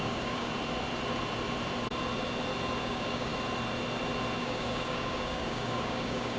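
Steady whirring machine noise with a few faint, even whine tones on top, unchanging throughout.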